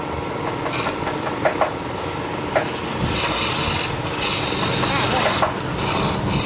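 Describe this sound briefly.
Wood lathe running with a tool scraping against the spinning wood.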